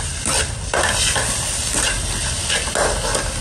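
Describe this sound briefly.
A utensil stirring and scraping food in a steel pan on the stove: a quick run of clinks and scrapes against the pan, a short pause.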